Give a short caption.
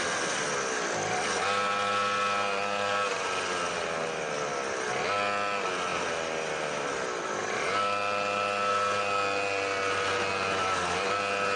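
A 100cc two-stroke kart engine heard onboard at racing speed.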